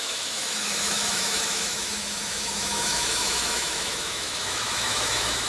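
Band sawmill running: a steady hiss over a low hum.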